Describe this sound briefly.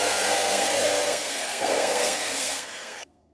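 Stick arc welding on mild-steel stair stringers.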